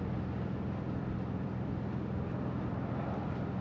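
A steady, low mechanical hum over even outdoor background noise.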